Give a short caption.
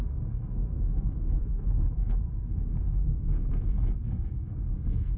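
Steady low rumble of a car driving, heard from inside, with a few short knocks or rattles over it.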